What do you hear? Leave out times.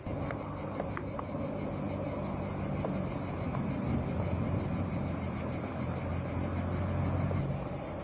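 A dense, steady high-pitched chorus of insects chirring in summer woodland.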